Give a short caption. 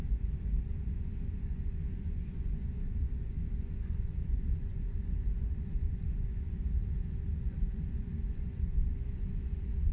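Cabin noise of an Airbus A320-family airliner taxiing: a steady low rumble with a constant hum.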